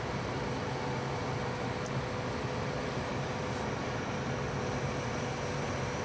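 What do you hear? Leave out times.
Trane two-stage gas furnace running on low fire: the gas burners are lit, and the variable-speed inducer and the blower fan are running.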